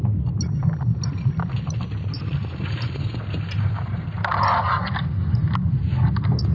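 ESA's sonification of Earth's magnetic field, made from Swarm satellite data: a steady deep rumble with scattered crackles and clicks, and a brief noisy rush a little past four seconds in.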